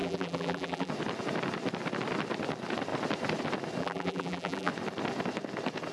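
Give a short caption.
Bell UH-1D Huey's main rotor and turboshaft engine heard from inside the cabin during an autorotation descent, with the rotor turned by the airflow rather than driven by engine power.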